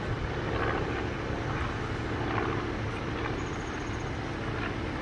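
Vintage biplane flying overhead, its propeller engine running steadily.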